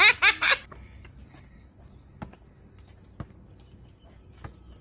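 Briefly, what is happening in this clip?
Outdoor basketball play on concrete.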